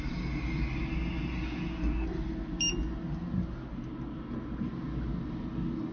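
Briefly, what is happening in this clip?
A 5-ton electric forklift running, with a steady low hum and rumble from its motors and a few sharp knocks.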